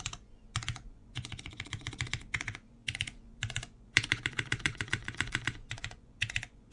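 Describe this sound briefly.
Typing on a Carolina Mech Fossil mechanical keyboard with lubed Cherry MX Black linear switches, GMK Dolch keycaps and a carbon fibre plate: runs of rapid keystrokes broken by short pauses.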